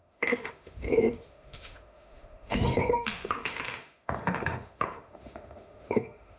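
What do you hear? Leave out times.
Rings out in five or six clusters of rapid metal-on-metal strikes: the old rear wheel bearing being driven out of the hub knuckle of a 2008 Ford Focus with a 34 mm socket as the driver.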